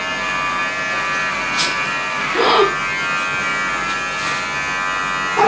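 Cordless electric hair trimmer running with a steady electric buzz while it cuts a man's short hair. A short vocal sound breaks in about two and a half seconds in.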